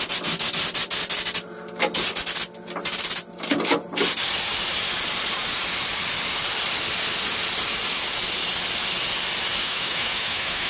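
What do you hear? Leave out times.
Air compressor running steadily under the hiss of a Raptor bed-liner spray gun.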